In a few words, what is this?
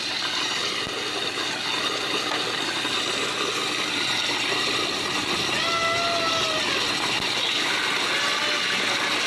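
running water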